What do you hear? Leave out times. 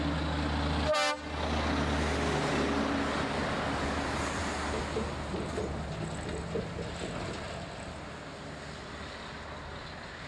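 DAF CF lorry's diesel engine running as it drives past.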